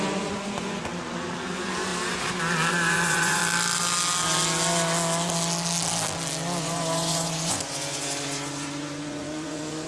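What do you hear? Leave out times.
Race car engines running on the circuit, their notes swelling, rising and falling away as cars go by several times.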